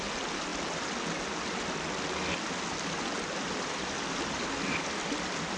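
Shallow rocky creek flowing over stones and riffles: a steady, even rush of running water.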